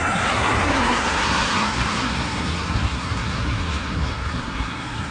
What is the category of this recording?
Sound effects > Vehicles